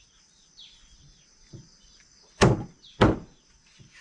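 Large knife chopping raw meat on a thick round wooden chopping block: two heavy chops about half a second apart near the middle, with lighter knocks before and after.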